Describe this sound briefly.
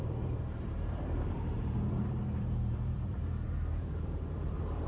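Tug's Caterpillar marine diesel running steadily under way, a deep even drone, over the rush of wind and water along the hull.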